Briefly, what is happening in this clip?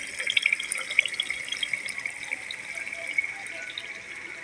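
Mutton karahi gravy sizzling and bubbling in oil in a metal karahi: a steady hiss with many small crackles and pops.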